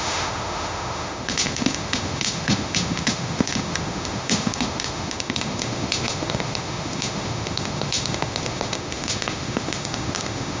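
Wood fire crackling, with irregular sharp snaps and pops starting about one and a half seconds in and running on at a few a second.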